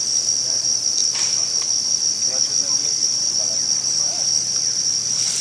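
A continuous high-pitched drone of insects in the forest, one steady even tone.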